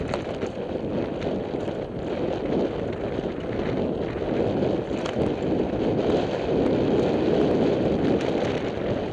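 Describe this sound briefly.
Wind rushing over a helmet camera's microphone and knobby tyres rumbling on a dirt fire road as a Trek Session 88 downhill mountain bike rolls at speed.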